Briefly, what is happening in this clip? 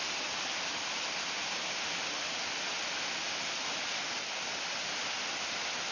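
Waterfall.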